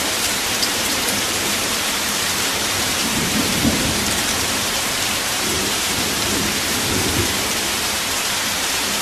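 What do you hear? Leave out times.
Steady rain falling on pavement and shrubs, with a few scattered drips.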